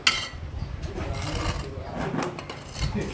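Steel bricklaying trowel tapping sharply on brick twice, then scraping through wet mortar.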